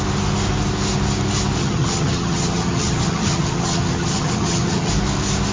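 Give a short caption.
Fingertips massaging a scalp coated in an oil, baking-soda and cinnamon scrub, rubbing through thick hair.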